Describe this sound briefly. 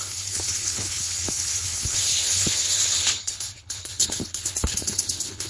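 Battery-powered Thomas & Friends toy train engines straining against each other on plastic track, their small motors and gearboxes whirring while the plastic gears click and grind as the wheels slip.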